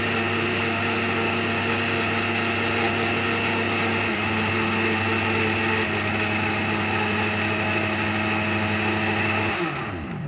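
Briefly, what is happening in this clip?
Philips mixer grinder running at full speed, blending mango pieces, milk and ice in its steel jar.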